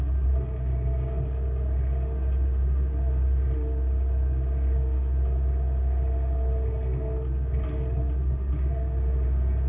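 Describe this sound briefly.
Skid steer engine running steadily under load, heard from inside its open cab: a loud, even low rumble with a steady hum above it and occasional clicks and rattles.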